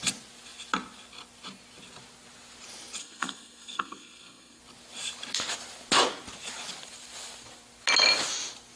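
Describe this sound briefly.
Hand carving gouge cutting into wood in short scraping strokes with small clicks, as flutes of a carved shell are pared. Later come scattered clicks.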